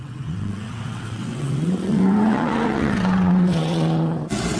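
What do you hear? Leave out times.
Ford 6.0 Powerstroke turbodiesel V8 pickups revving in a string of short clips. First a brief rev.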